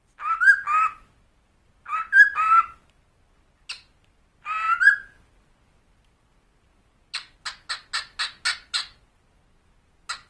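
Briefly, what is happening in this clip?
A cockatiel calls. First come three short warbling whistles that waver up and down in pitch.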